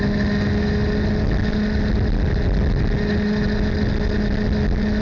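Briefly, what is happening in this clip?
Single-cylinder two-stroke kart engine running under load at around 12,000 rpm.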